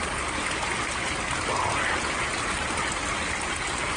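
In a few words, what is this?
fountain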